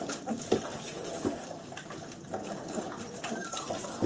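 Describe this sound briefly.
20-day-old German Shepherd puppies eating from a shared bowl.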